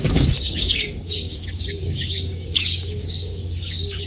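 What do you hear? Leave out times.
Sparrows chirping continuously, many short high chirps overlapping in quick succession.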